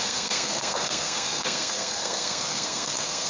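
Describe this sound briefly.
Gulab jamun balls deep-frying in oil on a low flame, stirred with a wooden spatula: a steady sizzle and hiss.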